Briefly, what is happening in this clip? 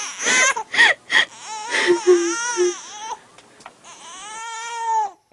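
An infant crying: a series of high-pitched wails, each rising and falling in pitch.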